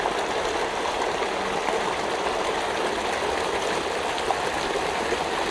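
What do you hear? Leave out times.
Salty spring water (brine) running steadily along a narrow channel between salt-crusted banks, a continuous rush of flowing water.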